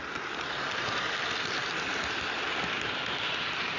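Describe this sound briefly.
HO scale Santa Fe diesel model train running past on sectional track: a steady motor and wheel whir with scattered clicks of the wheels on the rail.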